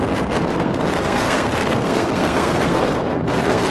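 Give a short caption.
Strong storm wind blowing across the microphone, with a loud, steady rush, mixed with heavy seas breaking.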